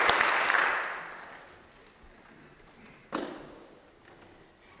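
Audience applause dying away over the first second or two, then a single sharp knock about three seconds in with a short ringing tail, followed by faint rustling.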